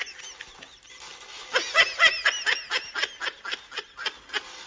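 A person giggling in a quick run of short, high bursts, about four or five a second, growing louder about two seconds in.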